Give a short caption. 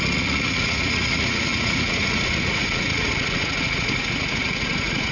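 A 1931 Indian 101 Scout's V-twin flathead engine pulling at low town speed. Its note rises and eases off several times as the throttle is opened and closed.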